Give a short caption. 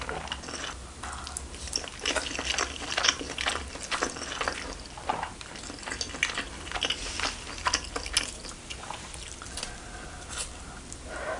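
Close-miked eating of braised kimchi and pork back ribs: wet chewing and smacking, with chopsticks clicking against the metal pan and dishes now and then.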